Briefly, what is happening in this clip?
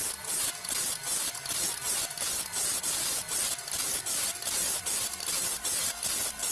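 Motor-driven abrasive wheel grinding down the steel bed way of a homemade lathe.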